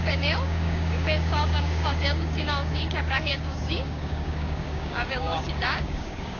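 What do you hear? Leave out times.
Scania 113H truck's 11-litre six-cylinder diesel droning inside the cab while driving on the highway.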